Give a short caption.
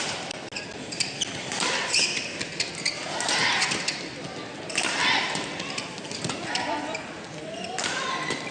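Badminton rallies.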